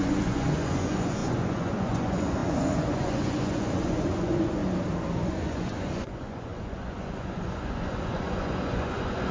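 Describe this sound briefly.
City street traffic: cars and Toronto Transit Commission CLRV streetcars rolling past on their rails.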